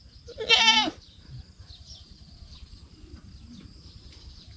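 A goat bleats once, a short wavering call about half a second in; the rest is faint background.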